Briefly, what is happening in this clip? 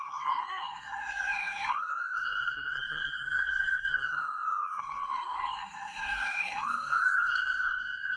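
Emergency vehicle sirens on the wail setting.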